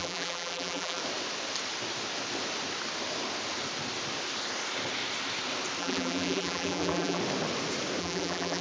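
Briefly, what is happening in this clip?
Steady rain hissing through a thunderstorm.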